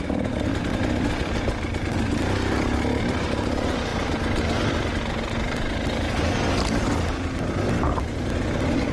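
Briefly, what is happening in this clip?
Enduro dirt bike engine running as it is ridden slowly over a muddy, rutted forest trail, the throttle opening and closing.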